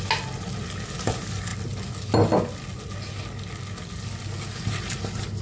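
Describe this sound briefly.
A wooden spatula stirring and scraping a thick coconut and sugar-syrup filling in a stainless steel saucepan as it cooks down.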